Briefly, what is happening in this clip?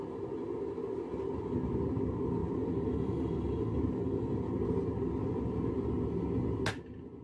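Hand-forging a red-hot railroad spike on an anvil.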